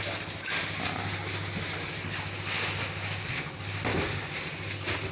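A steady low hum with light knocking and rustling from handling; one sharp knock a little before the end is the loudest sound.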